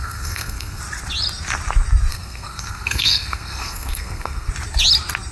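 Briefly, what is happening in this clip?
A bird calling.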